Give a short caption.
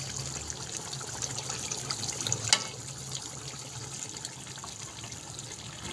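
Chicken-and-potato curry bubbling in an aluminium pot, with scattered pops and clicks.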